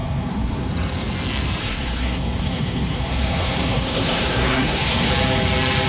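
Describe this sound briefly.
Oxy 3 electric RC helicopter in flight, its rotor and motor giving a steady hum of several tones with a high whine.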